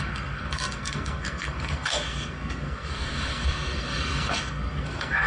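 Metal lid of a canned-meat tin being worked open by hand: a run of small metallic clicks and creaks, with a sharper snap a little over one and a half seconds in and another near the end.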